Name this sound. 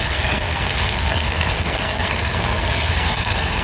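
frying bacon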